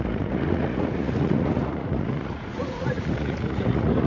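Wind buffeting the microphone over the wash of water around a boat under way.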